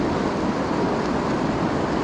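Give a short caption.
Steady rush of a fast, shallow river running over riffles and rapids, an even, unbroken wash of water noise.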